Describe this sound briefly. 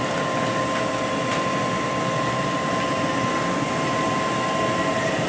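Steady mechanical hum and hiss with a few constant pitched tones running through it.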